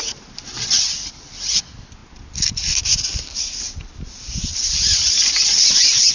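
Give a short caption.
Close rustling and rubbing of clothing and a hand against the camera's microphone.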